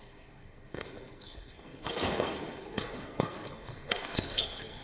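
Badminton rally: a string of sharp racket hits on the shuttlecock, the loudest about two seconds in, with short shoe squeaks and footsteps on the court floor.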